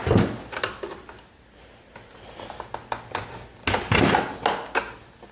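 Flathead screwdriver working a long, stubborn screw out of a hedge trimmer's plastic housing: sharp clicks, scrapes and knocks of the metal tip and the plastic shell. They come in a cluster at the start and another about three and a half seconds in, with a quieter stretch between.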